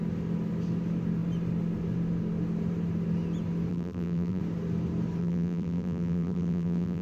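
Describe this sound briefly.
Dong Yang CL70 high-speed traction elevator car travelling upward at speed, heard inside the cab: a steady low hum over a rush of air, with a few faint high squeaks now and then.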